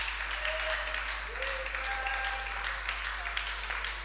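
A church congregation clapping, many irregular hand claps, with faint indistinct voices behind.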